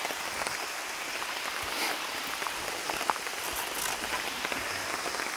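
Steady rain falling on rainforest foliage, with scattered sharp drops ticking through it.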